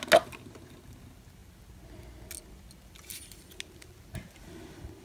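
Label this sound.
model train parts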